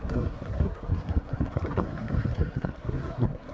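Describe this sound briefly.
Wind buffeting the action camera's microphone over the rumble of an off-road electric scooter riding a bumpy dirt path, with many short knocks and rattles as it goes over the bumps.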